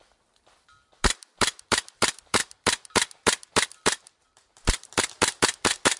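KJW Glock 17 gas blowback airsoft pistol firing rapid single shots, each a sharp crack: about ten shots at roughly three a second, a short pause, then six more.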